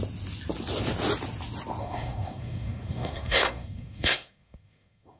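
Two sharp clicks about 0.7 s apart over faint background noise, near the end, after which the sound cuts out to near silence.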